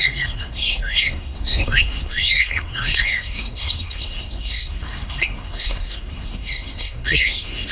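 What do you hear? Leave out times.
Cockatiels calling in a cage: a dense stream of short, high chirps and whistles in bouts. These are their breeding-season mating calls.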